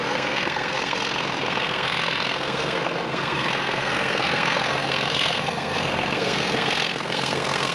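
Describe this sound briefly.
English Electric Class 37 diesel locomotive's V12 engine working as it approaches and passes at the head of a passenger train, its note gliding as it goes by. After the locomotive passes, the engine fades and the clickety-clack of coach wheels over rail joints continues as the coaches roll past.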